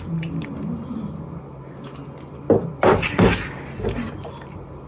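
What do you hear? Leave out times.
Serving clatter as tteokbokki is ladled from a frying pan into a ceramic bowl.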